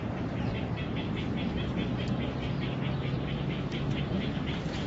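An animal's rapid, evenly repeated high chirping call, about seven short notes a second, lasting about four seconds.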